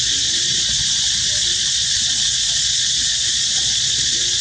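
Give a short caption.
A steady, high-pitched insect chorus: an even, shrill buzz that does not let up.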